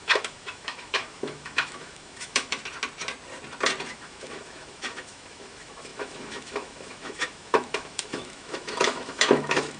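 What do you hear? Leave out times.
Irregular light clicks and taps of small metal parts, screws and washers, being handled against the blower motor housing as the washers behind the screws are picked out.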